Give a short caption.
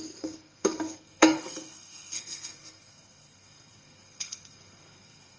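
Metal kitchen utensils and a steel pan clattering and clinking.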